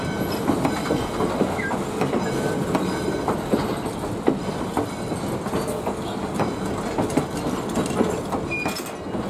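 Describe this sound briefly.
Steel passenger coaches of a steam train rolling slowly past, their wheels clicking and knocking over the rail joints in a steady rumble.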